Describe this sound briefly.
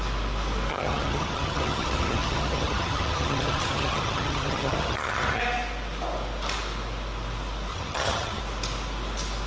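Table tennis rally in a hall.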